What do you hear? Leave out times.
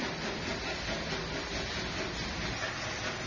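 Jaw stone crusher running loaded: a loud, continuous clatter and grinding of rock being crushed, with crushed gravel rattling through a perforated drum screen and pouring out, pulsing quickly and evenly.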